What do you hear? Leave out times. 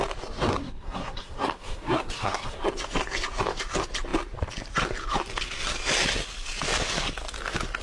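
Biting and chewing a slab of powder-coated refrozen ice: dense, irregular crunching and crackling.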